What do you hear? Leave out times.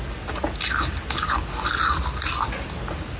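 Foam ice being bitten and chewed: repeated bursts of crunching and crackling as chunks are bitten off and broken up in the mouth.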